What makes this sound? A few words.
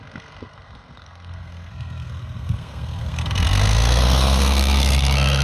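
airplane engine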